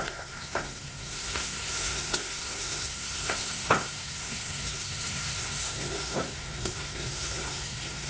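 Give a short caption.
Sliced onions sizzling in hot oil in an aluminium kadai while a spatula stirs them, with occasional clicks of the spatula against the pan.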